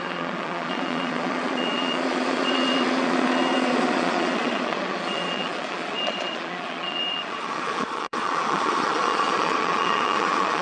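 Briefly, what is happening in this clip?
Fire engines running at the scene.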